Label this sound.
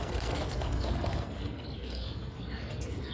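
pigeon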